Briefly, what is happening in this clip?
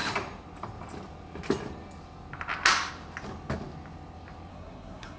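Scattered knocks, clunks and rattles of wooden cabinet panels and bolt hardware being handled during assembly, about a dozen short hits, over the steady hum of a wall fan.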